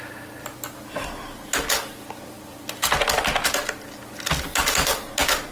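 Typing on a computer keyboard: a few keystrokes about two seconds in, a quick run of keys around three seconds in, and another run near the end.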